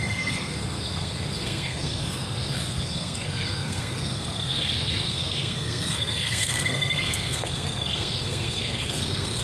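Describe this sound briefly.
Insects chirring in quick pulses.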